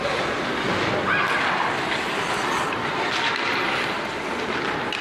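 Ice hockey play: skates scraping across the ice in a steady hiss, with sharp clacks of sticks and puck about three and a half seconds in and again near the end.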